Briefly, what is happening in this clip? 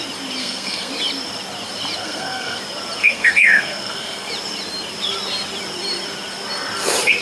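Red-vented bulbul calling.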